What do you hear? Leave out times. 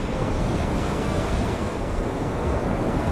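Ocean surf breaking and washing, a steady rushing roar of waves crashing hard on the shore.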